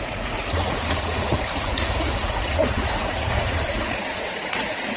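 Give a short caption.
Steady rush of a shallow stream over rocks, with a few short sharp clicks scattered through it.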